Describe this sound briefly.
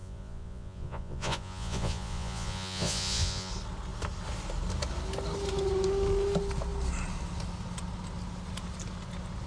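Car engine idling, heard from inside the cabin as a steady low rumble.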